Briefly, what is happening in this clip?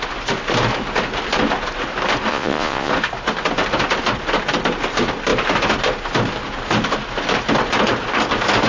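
Steady rain falling on the steel roof and windshield of a VW split-window bus, heard from inside the cabin: a dense patter of many separate drop hits.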